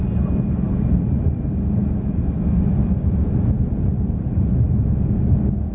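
Lamborghini engine heard from inside the cabin, running at steady, moderate revs with road rumble as the car cruises at around 40 mph.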